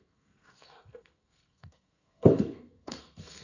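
A drinking glass and other small items set down on a table: a few faint taps, then a solid thunk about two seconds in, followed by several lighter knocks.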